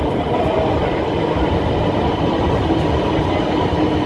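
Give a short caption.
Orange Line electric metro train pulling into an elevated station and running past the platform: a steady rumble of wheels on the rails with a faint high whine.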